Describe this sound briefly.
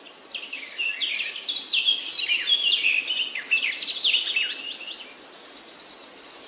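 Songbird singing in long phrases of quick squeaky whistles and chatter mixed with high buzzy trills.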